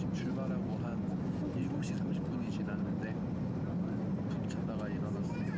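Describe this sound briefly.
Airliner cabin noise in flight: a loud, steady, unbroken low drone from the aircraft, with voices talking over it.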